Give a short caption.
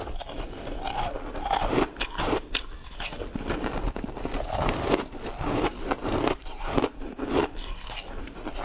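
Crushed ice dusted with matcha powder being crunched and chewed, close to a clip-on microphone: a dense, continuous run of crisp crunches.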